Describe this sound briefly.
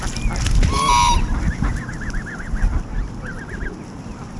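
Canada geese honking.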